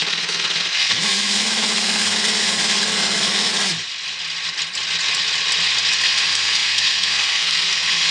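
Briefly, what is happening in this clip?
The Oreca 07 LMP2 car's Gibson V8 heard from inside the cockpit, being restarted after a crash. It catches and runs with a steady hum under a loud hiss.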